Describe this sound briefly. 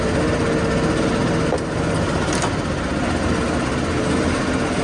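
Tractor engine running steadily while the tractor backs its drawbar up to a sprayer's hitch eye, with a few short knocks and clunks.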